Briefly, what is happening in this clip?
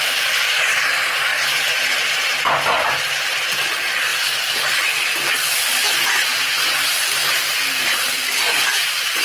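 Onions sizzling in hot oil in a kadhai.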